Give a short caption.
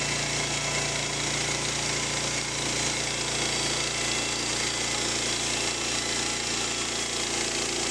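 Woodland Mills portable bandsaw sawmill running, its engine driving the band blade through a pine log.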